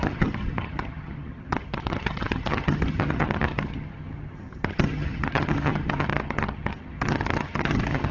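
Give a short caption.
Aerial fireworks display with shells bursting.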